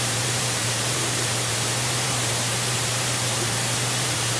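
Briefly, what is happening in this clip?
Steady, even static hiss with a constant low hum underneath; no calls or other events.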